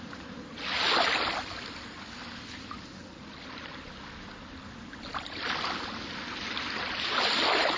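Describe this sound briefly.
Sea waves washing in: a steady wash of water noise that swells into a louder surge several times.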